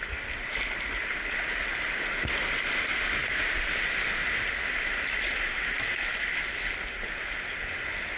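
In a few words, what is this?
river rapids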